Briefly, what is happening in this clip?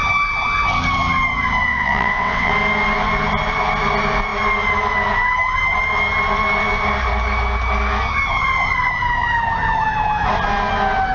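Fire truck siren wailing, heard from inside the cab over the truck's engine.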